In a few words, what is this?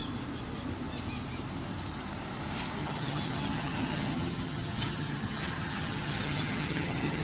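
rumble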